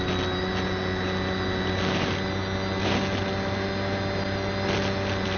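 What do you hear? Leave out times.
Electric motor and propeller of a Zeta Phantom flying wing, heard from its onboard camera, running at a steady pitch.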